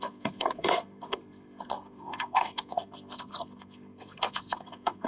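Small white cardboard stylus box being opened by hand, its sleeve pulled apart and inner tray slid out. The sound is an irregular run of cardboard scrapes, taps and clicks, with sharper knocks about half a second in and near the end.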